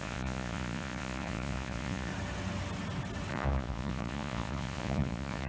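Diesel engines of a Hitachi EX-1200 hydraulic excavator and an articulated dump truck running steadily under load. Twice, about three and a half seconds in and again near the end, there is a loud crash of limestone rock, as rock from the excavator bucket lands in the dump truck's bed.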